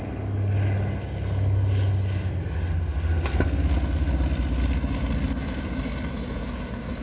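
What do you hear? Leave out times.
An F-16's Pratt & Whitney F100 turbofan passing overhead.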